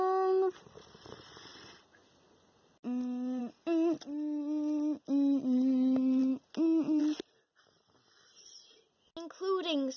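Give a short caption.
A child singing a dramatic "dun dun dun" tune in groups of short, held notes, several bursts of three or four notes with pauses between.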